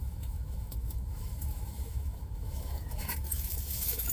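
Low steady rumble inside a car cabin, with faint scattered light taps.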